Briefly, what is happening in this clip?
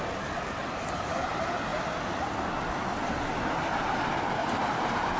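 City road traffic: steady noise of cars.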